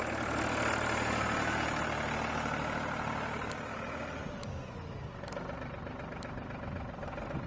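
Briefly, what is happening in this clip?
A 2007 Challenger MT345B tractor's Sisu three-cylinder diesel engine running.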